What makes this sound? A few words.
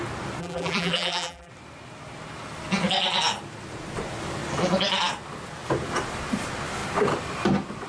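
goat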